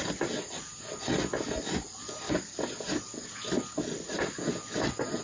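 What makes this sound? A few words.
knocking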